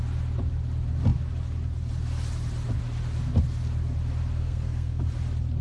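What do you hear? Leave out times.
Car engine idling, a steady low hum heard inside the cabin.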